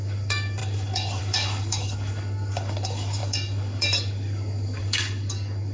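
A spoon clinking against cups and kitchenware while coffee is made: several separate sharp clinks, some ringing briefly, over a steady low hum.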